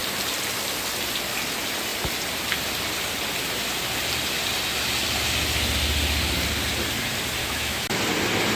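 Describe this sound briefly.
Heavy rain pouring down steadily onto the road and standing water, a loud even hiss. Now and then a car drives through the water on the flooded road, adding a low rumble.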